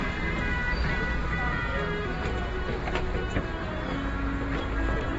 Bihu Park, Taipei City - Walking through the park
Walking through the park, Traffic Sound, Construction noise, Take a walk, Buskers
Binaural recordings
Taipei City, Taiwan